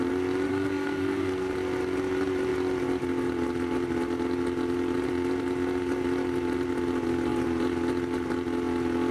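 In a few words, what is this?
outboard motor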